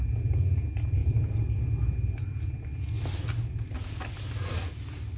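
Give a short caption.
Newborn poodle puppies suckling at their mother's teats, with faint soft clicks and smacks over a steady low rumble of rubbing and handling.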